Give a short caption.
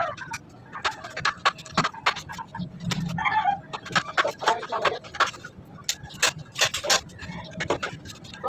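Irregular sharp wooden clicks and knocks from the slatted wooden frame of a crib being handled and worked loose or fitted together by hand.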